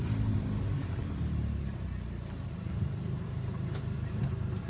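Car driving slowly: its engine running with a low, steady hum, along with road noise.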